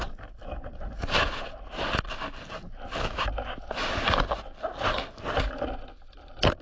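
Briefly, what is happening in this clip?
Underwater sound of a spearfishing diver working a speargun into a rock crevice: a busy run of clicks, knocks and scrapes against the rock.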